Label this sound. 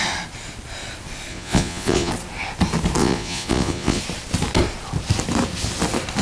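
baby crawling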